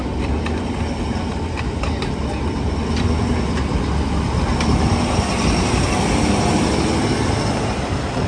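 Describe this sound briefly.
Ambulance driving across the railroad tracks and pulling away: a steady rumble of engine and tyres.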